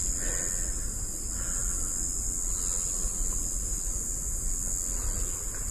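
Insects, crickets by their sound, chirring in a steady high-pitched chorus, over a low rumble.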